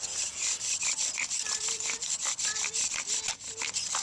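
Bow drill friction fire: a wooden spindle is spun back and forth in a notched fireboard by a bow, making rhythmic wood-on-wood rubbing strokes with a few short squeaks and one sharp click about three and a half seconds in. This is the drilling stage that grinds out hot dust to form an ember.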